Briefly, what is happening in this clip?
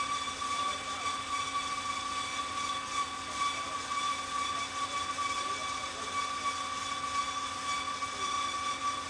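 Claxton Rapier hydraulic bandsaw cutting through a thick steel tubular: a steady mechanical whine with a hiss of the blade in the steel.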